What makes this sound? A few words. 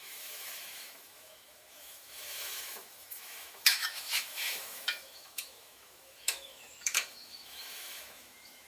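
lathe carriage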